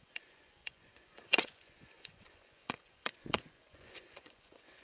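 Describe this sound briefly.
Scattered sharp knocks and clicks of skis, boots and a ski pole on packed snow as a skier shuffles his skis and plants a pole.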